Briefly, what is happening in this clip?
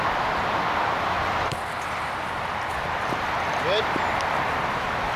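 Steady outdoor background noise, an even hiss.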